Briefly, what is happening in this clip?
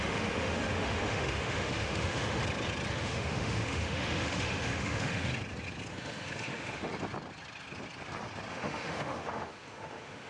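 CFR Class 60 diesel-electric locomotive's twelve-cylinder Sulzer 12LDA28 diesel engine working under load as it pulls a passenger train away from the station. It grows louder as it passes close by, its note rising slightly.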